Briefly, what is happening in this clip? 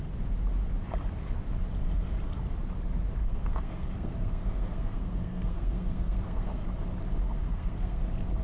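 Kayak paddle strokes in lake water: the blade dipping and drawing through, with small splashes and drips, over a steady low rumble.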